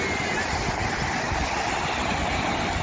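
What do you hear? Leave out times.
Ocean surf breaking and washing up the sand, a steady rush of waves, with wind buffeting the microphone.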